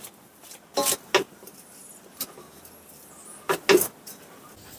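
A few short, sharp knocks and rattles from the drum of an idle concrete mixer being handled by hand; the loudest come about a second in and near four seconds in.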